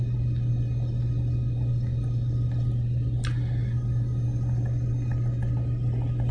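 Steady low background hum with no speech, and a single sharp click about three seconds in.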